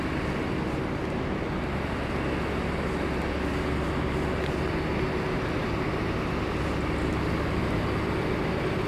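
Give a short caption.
City street traffic.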